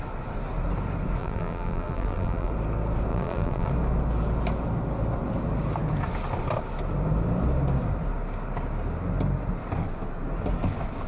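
Toyota Hilux's four-cylinder diesel engine running steadily on an off-road track, with a sharp knock about halfway through. Three short high beeps sound near the end.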